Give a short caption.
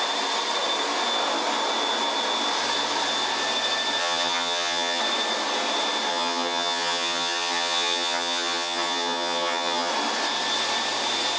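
Powr-Flite carpet extractor's vacuum motor running loud and steady with a high whine, as its cleaning wand is pulled across the carpet.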